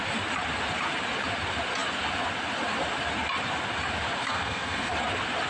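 Kitchen knife chopping garlic on a wooden cutting board: sharp knocks of the blade hitting the board, about two a second and uneven, the loudest about three and a half seconds in, over a steady hiss.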